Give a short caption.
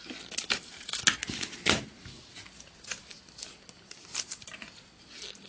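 Foil wrapper of a 2022 Bowman Inception trading-card pack being handled and torn open. Scattered crinkles come first.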